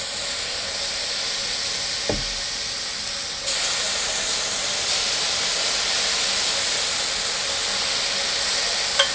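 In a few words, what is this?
sizzling griddle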